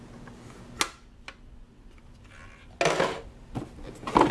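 Plastic toy pieces, a Play-Doh toy oven and cookie mold, being handled: a sharp click about half a second in, a small tick just after, then two louder bursts of plastic clattering and rubbing in the second half.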